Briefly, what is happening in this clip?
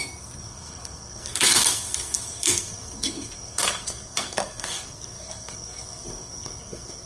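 Homemade wall-mounted kindling splitter being worked: a series of sharp knocks and cracks of steel on wood as pieces of kindling are split and handled, in three loose clusters, with a faint steady high whine underneath.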